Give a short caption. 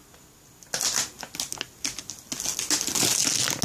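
Plastic bag of FELIX Crunchy & Soft dry cat food crinkling in repeated bursts as it is handled.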